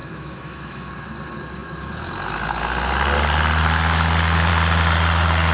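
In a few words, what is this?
airplane engine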